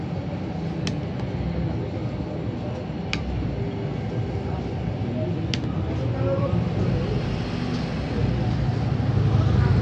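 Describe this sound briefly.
Background voices too indistinct to make out and street traffic.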